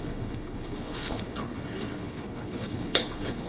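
Close-miked chewing of a mouthful of Caesar salad lettuce, with soft wet mouth sounds and a few sharp smacks or clicks, the loudest about three seconds in and just before the end.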